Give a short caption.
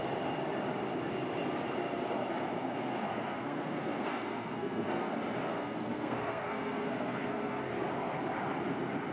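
Gulfstream G650ER business jet's twin Rolls-Royce BR725 turbofans at takeoff thrust as it accelerates down the runway. It makes a steady jet rumble with a steady lower hum beneath.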